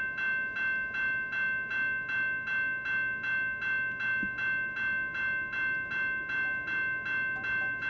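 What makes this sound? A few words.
crossing bell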